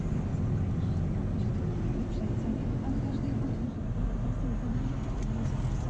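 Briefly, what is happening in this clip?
John Deere tractor's engine running steadily under load, heard inside the cab while it pulls a seed drill across the field.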